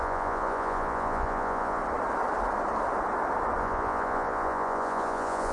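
Steady outdoor rushing noise with a low rumble, even in level throughout, with no distinct events.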